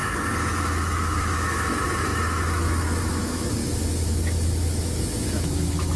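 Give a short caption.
Steady low drone of the Antonov An-24's twin turboprop engines heard inside the cabin.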